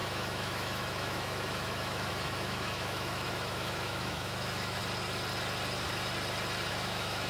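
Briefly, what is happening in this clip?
Kohler Command 16.5 OHV lawn-tractor engine running at a steady idle, with no throttle linkage hooked up, so it runs at whatever speed it settles to.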